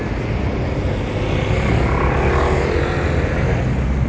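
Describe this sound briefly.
City street traffic noise with wind buffeting the phone's microphone.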